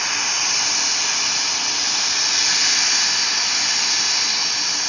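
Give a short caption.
SkyWest CRJ200's two rear-mounted GE CF34 turbofans whining at low thrust as the jet taxis in.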